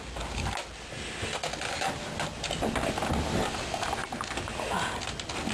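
Small plastic toy parts clicking and clattering in irregular light taps as hands fit a toy propeller onto a toy car.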